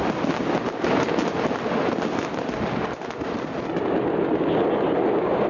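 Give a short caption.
Mass of stored fireworks going off at once: dense, rapid-fire cracks and bangs like a barrage, running into a steadier crackling din.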